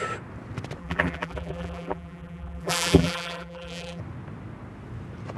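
A man's strained exhalations at the effort of heavy T-bar rows, each falling in pitch: one short one at the start and a longer one about two and a half seconds in. A run of light clicks comes between them.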